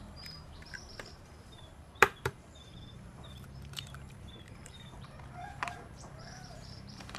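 Raw eggs being cracked and broken open by hand over a steel bowl: a few sharp cracks, the loudest about two seconds in. Small birds chirp in short repeated calls in the background.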